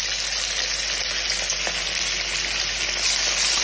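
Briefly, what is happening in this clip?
Marinated chicken pakora pieces deep-frying in hot oil in a wok.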